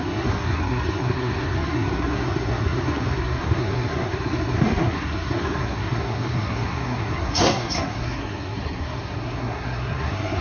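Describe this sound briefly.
Heavy-truck diesel engines idling with a steady low rumble and hum.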